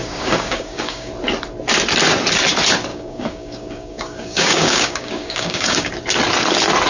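Foil snack-chip bags crinkling as they are pulled out of a bin and handled, in several separate bursts of crackly rustling.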